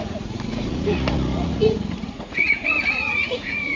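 A small engine hums steadily at low revs and fades away about two seconds in. It is followed by children's high-pitched shouts and calls, the loudest sound here.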